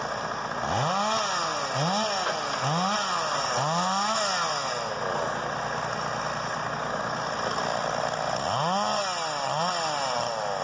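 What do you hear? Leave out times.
A chainsaw revved in two runs of about four quick rising-and-falling bursts each while cutting logs, over a diesel truck engine idling steadily.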